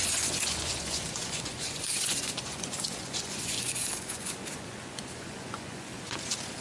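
Deer rawhide crackling and rustling in short bursts as a long strip is cut from a round piece and pulled free.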